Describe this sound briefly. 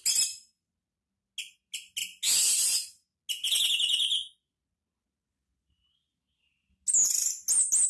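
Orange-headed thrush (anis merah) singing.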